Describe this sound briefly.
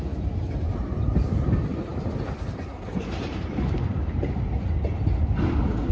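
Freight train of tank cars and centerbeam lumber cars rolling past at close range.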